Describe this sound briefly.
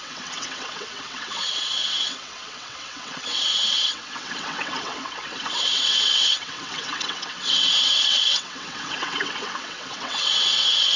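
Scuba diver breathing through a regulator underwater.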